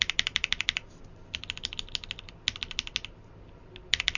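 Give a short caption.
Fast typing on a mechanical keyboard in a switch sound test: stock and lubed-and-filmed Raed switches with full nylon housings, set against lubed-and-filmed alpaca V2 and Cherry MX Hyperglide Black switches.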